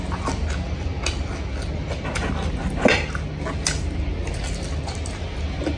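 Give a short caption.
Close-up mouth sounds of chewing braised pig ear, tongue and tail: scattered wet clicks and smacks.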